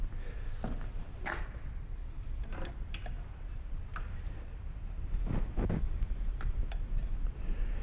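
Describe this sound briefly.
A metal desk lamp with a chrome shade being picked up from among shop wares: scattered light clinks and knocks of metal and glass objects, over a low handling rumble.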